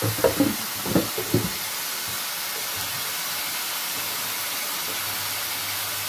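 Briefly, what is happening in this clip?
Chicken wings sizzling steadily in a pot on a gas hob, a constant hiss.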